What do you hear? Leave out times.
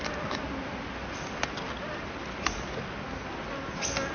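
An insect buzzing close by in a faint, wavering hum, over small sharp snaps and rustles of fresh herb leaves being plucked from their stems by hand.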